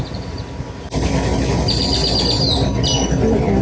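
Small birds chirping: a short run of rapid high notes shortly after the start and a longer rapid trill around the middle, then a brief call, over steady background noise that steps up abruptly about a second in.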